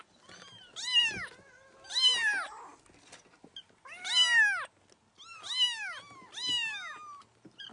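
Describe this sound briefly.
Several young kittens meowing over and over: a steady run of short, high-pitched mews, often overlapping as more than one calls at once.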